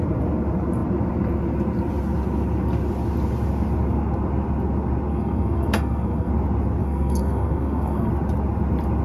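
Steady low background hum, with a few faint soft clicks from a cat licking and grooming its fur.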